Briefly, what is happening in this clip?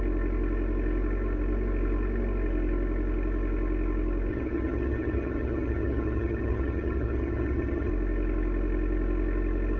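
2012 Abarth 500C's turbocharged 1.4-litre four-cylinder idling steadily after a cold start, heard at the tailpipes of its stock (factory) exhaust. It is loud for an idling car, which the owner counts as a level to be careful with in a residential street early or late in the day.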